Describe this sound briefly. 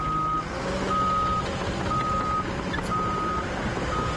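Diesel engine of a Cat D3 crawler dozer running close by.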